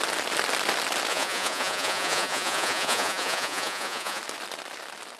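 Rain falling steadily through the night, a dense patter of drops that fades out near the end.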